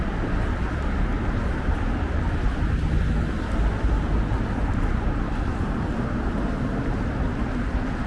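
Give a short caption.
Steady road traffic noise from cars running on a multi-lane road: a continuous rumble of engines and tyres with no single vehicle standing out.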